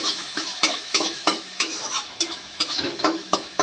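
A spatula scrapes and knocks repeatedly against a metal kadhai, about three strokes a second, stirring an onion-and-spice masala. Under it runs the steady sizzle of the masala frying in oil.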